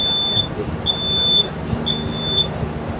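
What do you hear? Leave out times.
Smoke alarm sounding its three-beep pattern.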